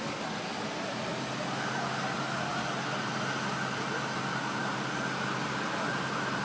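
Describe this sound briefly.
Fire truck engine running steadily to drive its pump.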